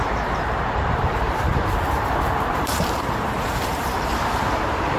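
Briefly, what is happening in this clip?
Wind buffeting the microphone, a steady low rumble of outdoor noise that eases briefly and swells again.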